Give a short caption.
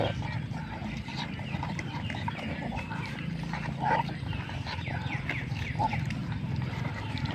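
Two puppies eating from plastic bowls: rapid chewing and lapping, with small clicks of teeth and food against the plastic.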